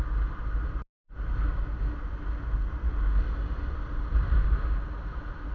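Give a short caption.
Motorcycle riding in traffic, heard from a camera mounted on the bike: steady engine and road noise under heavy wind rumble on the microphone.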